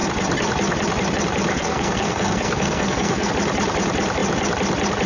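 Bamford SD3 6 hp single-cylinder stationary diesel engine running steadily, its beats coming in an even, rapid rhythm.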